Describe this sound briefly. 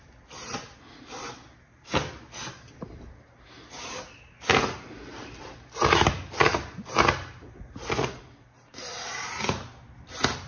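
Aerosol spray can sprayed at a rear brake caliper and rotor in repeated short bursts.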